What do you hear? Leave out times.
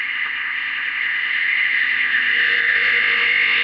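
1987 Arctic Cat Cougar snowmobile's two-stroke engine revving up and down several times at low speed.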